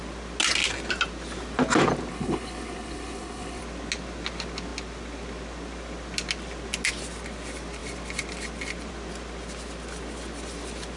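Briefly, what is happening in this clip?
Scattered clicks, snips and knocks of hand tools and a power-supply circuit board being handled on a bench mat: flush cutters snipping, the board knocked and set down, a screwdriver at work.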